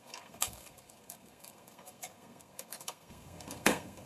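Light metallic clicks and rattles of a steel hose clamp band being threaded through a hole drilled in a plastic mower discharge chute, with a louder click near the end.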